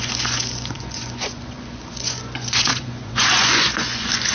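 Rustling and crinkling in short bursts as pieces of jewelry are handled and pulled from a bag, with a light click near four seconds in.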